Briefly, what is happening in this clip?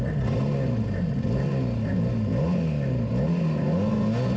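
Racing sidecar outfit's engine held at high revs and blipped while stationary.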